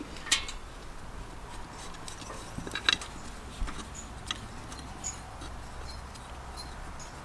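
Scattered light metallic clicks and clinks of valve-cover bolts being set and threaded in by hand on a Can-Am Ryker's aluminium valve cover.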